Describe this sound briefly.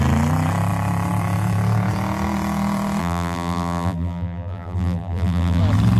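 Several demolition-derby pickup truck engines running and revving together, their pitch repeatedly rising and falling.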